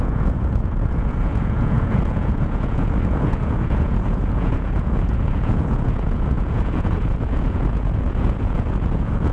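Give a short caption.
Loud, steady wind rush buffeting the microphone on a Yamaha NMAX scooter accelerating at full throttle toward its top speed of about 110 km/h.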